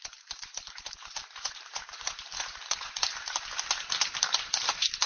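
Audience applauding. A few scattered claps thicken into steady clapping, which thins out near the end.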